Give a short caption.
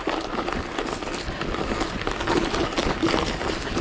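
Mountain bike riding over a forest trail of moss, pine needles and sand: steady tyre noise with frequent small clicks and rattles from the bike, and a low rumble.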